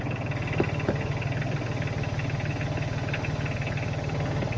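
Tractor engine idling steadily, with a few faint clicks.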